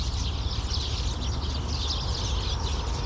Berlin Wall of Sound, birds at Marienfelder Allee 080909
Berlin, Germany